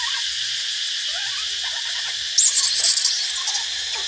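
A baby monkey gives a run of shrill, quickly gliding squeaks for about a second, starting about two and a half seconds in, over a steady high hiss.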